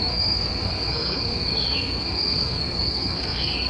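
Steady high-pitched insect chorus, with a couple of short falling chirps about two seconds in and again near the end.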